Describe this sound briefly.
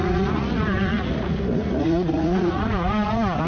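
A 125cc two-stroke motocross bike engine revving up and down as it is ridden hard.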